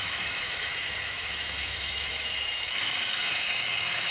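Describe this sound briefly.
00 gauge model steam locomotives running round the track: small electric motors whirring and wheels rattling over the rails in a steady mechanical clatter.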